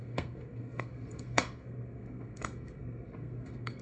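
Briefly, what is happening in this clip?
Scattered clicks and scratchy ticks of fingernails picking at a sticker seal on a plastic DVD case.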